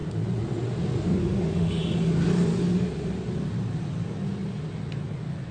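Low rumble of a passing motor vehicle, growing louder about one and a half seconds in and fading after about three.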